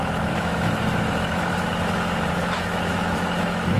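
Tractor engine running steadily at idle, rising in pitch about three and a half seconds in, followed by a short loud burst near the end.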